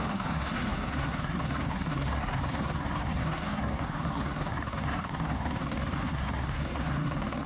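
Single-engine turbine helicopter running with its rotor at speed on the ground, a loud, steady rotor and engine noise, lifting off into a low hover near the end.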